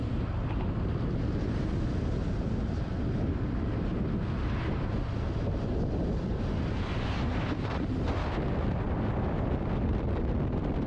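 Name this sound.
motorcycle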